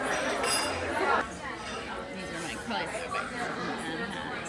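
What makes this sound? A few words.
crowd chatter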